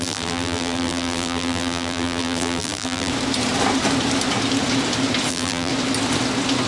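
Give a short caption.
Taiwanese sweet potato balls deep-frying in hot oil: a steady sizzle with scattered crackles and pops, over a steady low hum.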